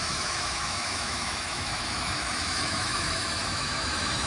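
Steam locomotive moving slowly past a platform, giving off a steady hiss of steam with no distinct chuffs.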